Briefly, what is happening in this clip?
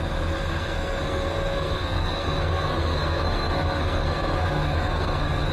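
C-2A Greyhound's twin Allison T56 turboprop engines droning steadily, heard in the cockpit, with a low hum and a steady high whine.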